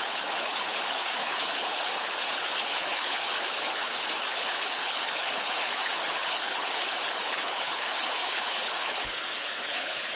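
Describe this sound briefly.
Stream water rushing and splashing down a rocky cascade, a steady dense hiss.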